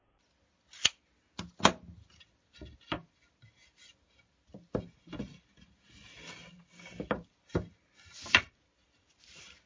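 Pallet wood boards being handled and set down: a string of sharp wooden knocks and clatters, with boards scraping against each other around the middle and again near the end.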